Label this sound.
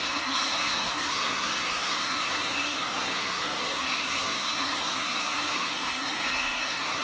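hair dryer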